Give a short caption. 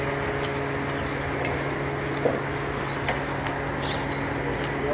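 An engine idling steadily, a low even hum, with faint voices and a few brief high chirps in the background.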